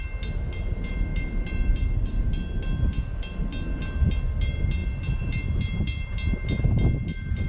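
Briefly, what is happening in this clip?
Canadian Pacific double-stack intermodal freight cars rolling past a level crossing: a steady rumble of wheels on rail, with the crossing bell ringing in rapid, even strokes over it throughout.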